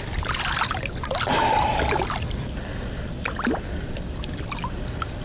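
Shallow water splashing as a snook is held in the water by hand and released, with a larger splash at the start and another about one and a half seconds in, then scattered small drips and splashes.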